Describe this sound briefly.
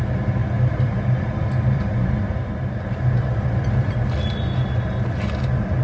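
Sparse light clicks and taps as hard ingredients such as peanuts and garlic cloves drop into an empty stainless-steel mixer-grinder jar, over a steady low background hum.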